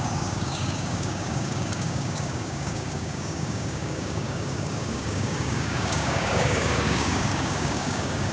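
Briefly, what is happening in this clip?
Steady road-traffic noise.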